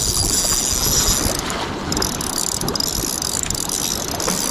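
Spinning reel being cranked, its gears giving a high whir that pauses briefly a little under two seconds in, then runs on. A low rumble of wind and sea lies underneath.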